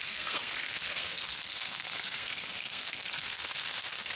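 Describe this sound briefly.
Whole fish frying in hot oil in a pan.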